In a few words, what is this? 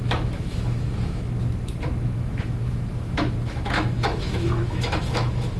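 screwdriver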